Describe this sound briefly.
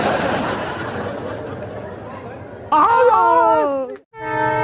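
A short loud sound sliding down in pitch.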